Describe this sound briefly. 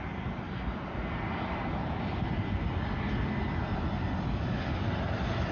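Twin-engine Airbus jet airliner on landing approach flying past.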